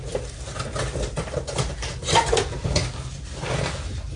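Light rustling and scratching with scattered small clicks and taps: a cardboard delivery package being handled and opened by hand.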